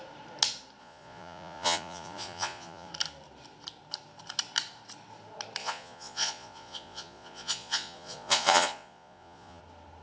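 Irregular sharp metallic clicks and clinks from a 2013 Renault Master ignition lock cylinder being handled and worked with a small tool, with a louder cluster of clicks about eight and a half seconds in.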